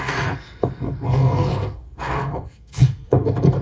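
A coin-style scratcher rasping across the coating of a scratch-off lottery ticket on a wooden table, in a series of short strokes with brief pauses between them.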